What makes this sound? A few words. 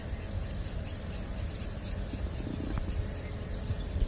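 chirping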